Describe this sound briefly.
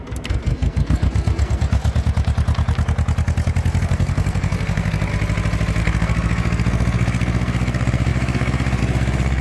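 Ursus C-330M tractor's two-cylinder diesel engine running.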